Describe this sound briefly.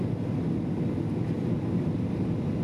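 Steady cabin noise inside a Boeing 737-800 in flight: the low rush of airflow and its CFM56 engines, with a faint steady hum above it.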